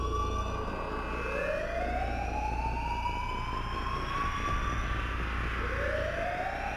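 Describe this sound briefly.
Rising, wailing alarm siren that repeats.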